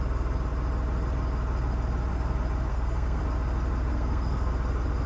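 A 2003 Freightliner MT-55's 5.9-litre Cummins inline-six diesel idling steadily, heard from inside the cab, with an even low pulsing and no change in engine speed.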